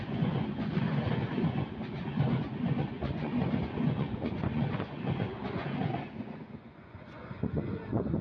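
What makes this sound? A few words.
passing train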